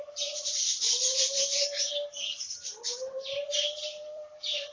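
Caged collared doves cooing: long, steady, drawn-out coos, four in a row with short breaks, over rapid high-pitched chirping from other birds.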